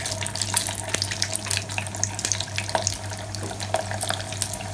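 Breadcrumb-coated chicken pieces crackling and sizzling in hot refined oil during their second fry, a dense steady patter of crackles. The crisp crackle is the sign that the coating has turned crispy.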